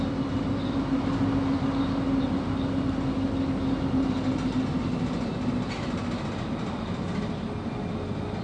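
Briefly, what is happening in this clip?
Cabin noise of a PAZ 320414-14 city bus under way: steady engine and road noise.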